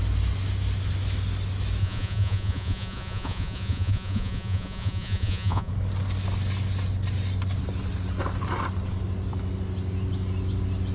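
Aerosol can of silicone slide-out lubricant spraying through its straw in long hisses, with two short breaks midway, stopping shortly before the end. A steady low hum runs underneath.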